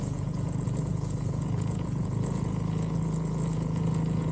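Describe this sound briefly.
Small 125cc motorbike engine running steadily.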